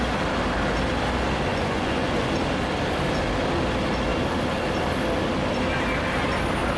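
Steady, loud rumble of running vehicle engines and street traffic, unchanging throughout.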